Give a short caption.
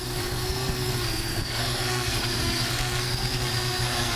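Multirotor drone's electric motors and propellers whirring steadily, heard from the drone itself. Several pitches waver slightly up and down as the motors adjust, over a low rumble.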